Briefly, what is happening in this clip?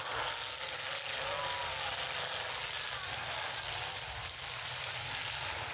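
Several demolition derby cars' engines running and revving up and down together, in a steady loud din of engine noise.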